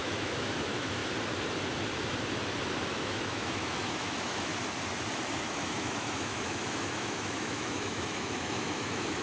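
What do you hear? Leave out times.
Water pouring over a low concrete dam spillway: a loud, steady, even rush.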